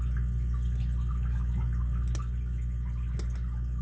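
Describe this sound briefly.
A lock pick and tension wrench working the pins of a solid-brass, five-pin Hercules 800 padlock.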